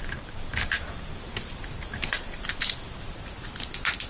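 A few separate sharp clicks and taps of Lego plastic being handled, the loudest about four seconds in.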